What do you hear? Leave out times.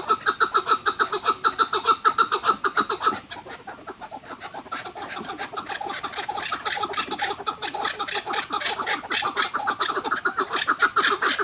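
Several caged chukar partridges calling against each other in fast chattering runs (the hıngırma call), swelling and fading in three long waves with short lulls between: the rival calling of a partridge calling contest.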